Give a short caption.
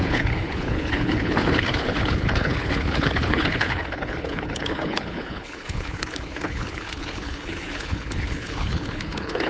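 Rockrider mountain bike ridden along dirt and rocky singletrack: a steady rolling noise of tyres over the ground, mixed with wind noise on the microphone.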